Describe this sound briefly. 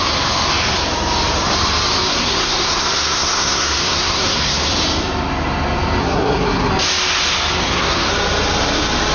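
Forklift running as it handles a vacuum lifter, its engine and hydraulics rising and falling in pitch over and over, over a steady hiss.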